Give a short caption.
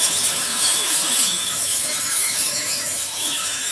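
Handheld angle grinder with an abrasive disc grinding down weld seams on sheet steel: a steady high hiss of abrasive on metal over the motor's whine.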